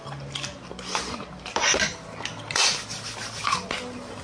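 Mealtime table sounds: a few sharp clicks of chopsticks and spoons against bowls and dishes, among short noisy sounds of eating.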